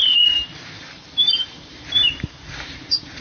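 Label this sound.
songbird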